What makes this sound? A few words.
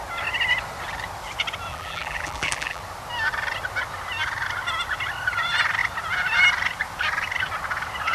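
turkey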